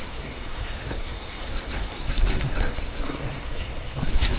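Crickets trilling steadily in one high, even tone, over a low rumbling background with a few faint knocks.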